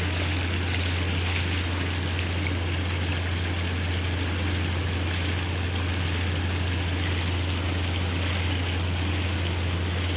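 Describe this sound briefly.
A steady low hum under an even, rushing noise like running water, unchanging throughout.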